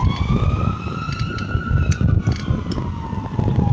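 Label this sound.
siren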